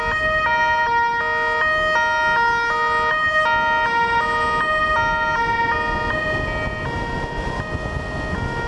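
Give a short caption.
Italian two-tone police siren on a patrol car, alternating steadily between a low and a high note. Engine and road noise run underneath.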